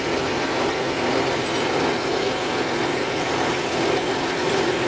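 Truck engine running steadily, a constant mechanical drone with no change in speed.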